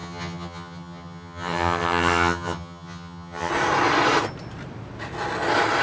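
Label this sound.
paper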